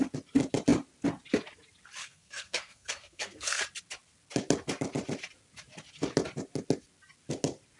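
Rubber mallet tapping a marble tile down into its mortar bed: quick runs of short, dull taps, about four or five a second, separated by pauses. There is a brief trowel scrape in the middle.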